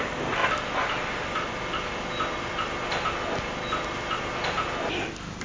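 Buttons pressed on a push-button desk telephone, a few sharp clicks at the start, followed by a light, even ticking about twice a second that stops shortly before the end.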